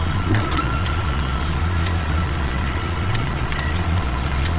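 Diesel engines of a rotary snowplow train running steadily, a low even hum with no change in speed.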